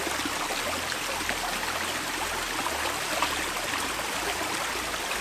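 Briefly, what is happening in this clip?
Small shallow creek running over a rocky bed, a steady, even rush of water.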